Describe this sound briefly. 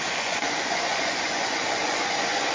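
Large horizontal band sawmill running, its band blade sawing lengthwise through a big log: a steady noise of the blade in the wood over the hum of the machine.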